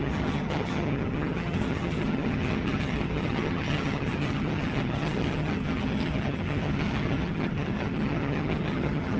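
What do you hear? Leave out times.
R143 subway car running through a tunnel, heard from inside the car: a steady, loud rumble of steel wheels on the rails, with scattered clicks over the track.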